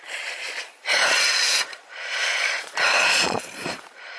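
Heavy, wheezy breathing of a walker close to the microphone: hoarse breaths in and out about once a second.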